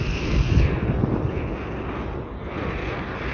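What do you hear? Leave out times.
Wind buffeting a handheld phone's microphone.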